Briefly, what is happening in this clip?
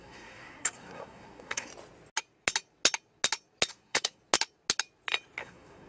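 Hand hammer striking red-hot steel and a punch on an anvil, each blow a sharp clang with a ringing tail.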